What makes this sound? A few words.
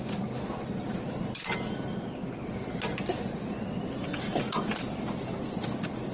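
brake hardware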